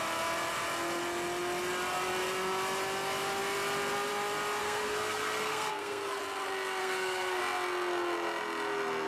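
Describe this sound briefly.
Cadillac CTS-V's supercharged 6.2 L LSA V8, fitted with aftermarket headers, running at full throttle on a chassis dyno.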